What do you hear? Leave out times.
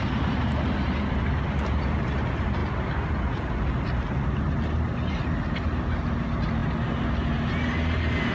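Steady low rumble of distant road traffic, with faint calls from a flock of black-tailed gulls over the river.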